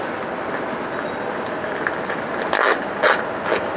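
A clear plastic packaging wrapper being pulled open by hand: two short crinkling rustles about two and a half seconds in, with a few faint clicks around them.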